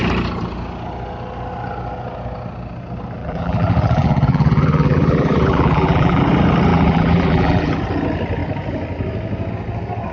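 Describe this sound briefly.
Small diesel tractor engine working in the field.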